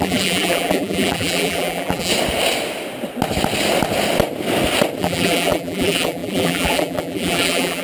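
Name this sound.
rifle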